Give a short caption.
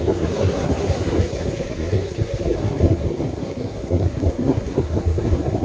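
Strong gusty wind buffeting the microphone in uneven low rumbles, over the hiss of surf breaking on the beach.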